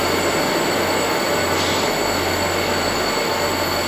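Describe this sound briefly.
Loram C21 rail grinder train running on the line, a steady broad rushing noise with a low hum and a thin high whine, slowly fading as the train moves away.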